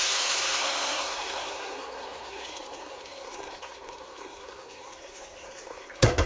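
Mutton and its cooking liquid poured from an aluminium pressure cooker into a hot wok: a loud gushing hiss of liquid hitting the hot metal that fades over about three seconds to a quiet simmer. Near the end there are two short knocks.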